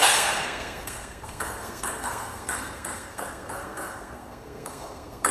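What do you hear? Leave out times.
Table tennis ball clicking off rackets and bouncing on the table in quick runs of sharp ticks during rallies, with single bounces between points. A few short high squeaks come from sneakers on the hall floor.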